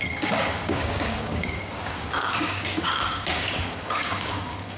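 Spoons and forks clinking lightly against plates and glasses a few times during a meal, with soft rustling over a low steady background hum.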